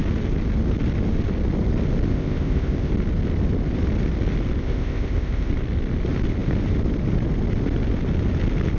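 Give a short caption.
Honda NC700X motorcycle riding at a steady cruise: the parallel-twin engine's even drone mixed with rushing wind, unchanging throughout.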